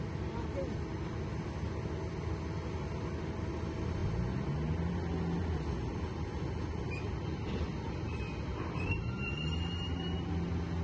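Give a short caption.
Steady engine noise of airport ground equipment working at a cargo aircraft.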